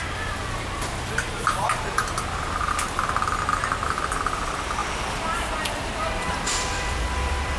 Walker St, New York, NY, USA - Kids playing with bang snaps in Chinatown, NY
A group of kids throwing bang snaps in the street celebrating Year of the Dog.
Street sounds in Chinatown, NYC.
Zoom H6